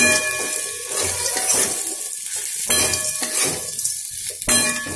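Vegetables frying and sizzling in oil in a steel kadai while being stirred with a metal spatula. The spatula scrapes and knocks against the pan a few times.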